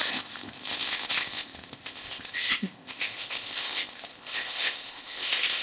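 Cardboard box and clear plastic bag rustling and crinkling as a puzzle cube is unpacked by hand, with small scratches and taps throughout.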